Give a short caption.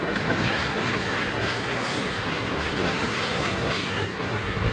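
Coal hopper cars of a long freight train rolling past steadily, wheels clicking over the rail joints along with a continuous rumble and rattle of the cars.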